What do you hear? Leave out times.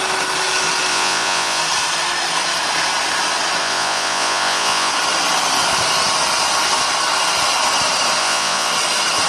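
Handheld electric circular saw running and cutting through 9 mm plywood in one long, steady cut.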